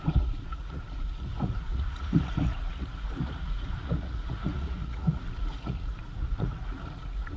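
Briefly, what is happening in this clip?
Water splashing and slapping against the hull of a Hobie Tandem Island sailing kayak moving under sail, with frequent small irregular knocks over a steady low wash.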